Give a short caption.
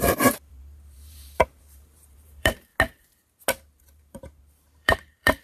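Hatchet chopping a notch into a wooden log.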